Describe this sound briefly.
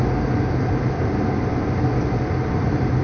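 Cockpit noise of a Beechcraft Premier 1A's twin Williams FJ44 turbofans and airflow during landing, with engine whine slowly falling in pitch as the power comes back.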